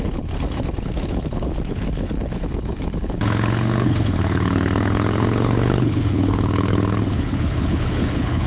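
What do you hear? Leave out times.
Harley-Davidson Fat Bob's V-twin under way, with wind rushing over the microphone.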